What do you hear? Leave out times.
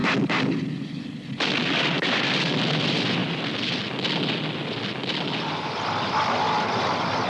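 Military shells exploding in quick succession.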